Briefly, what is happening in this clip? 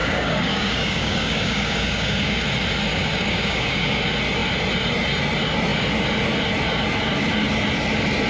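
Abrasive grit blasting of steel: a loud, continuous hiss-and-rush of compressed air and grit from the blast nozzle striking the metal.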